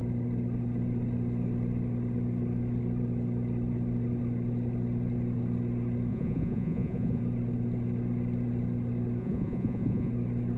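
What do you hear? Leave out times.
Steady mechanical hum of reef-tank water pumps heard underwater.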